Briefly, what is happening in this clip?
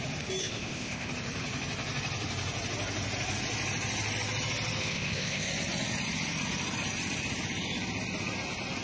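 Street traffic, cars and motorcycles passing, mixed with the indistinct voices of a gathered crowd.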